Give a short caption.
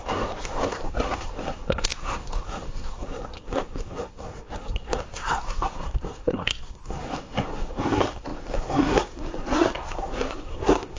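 Close-up crunching and chewing of frozen shaved ice: pieces of the ice block are bitten off and ground between the teeth in a rapid, continuous run of crisp crunches.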